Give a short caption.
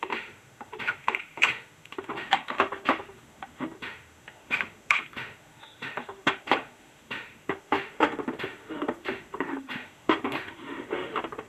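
Irregular light clicks and knocks from a washing-machine control board in its plastic housing being handled: it is prodded with a screwdriver and turned over on a wooden table.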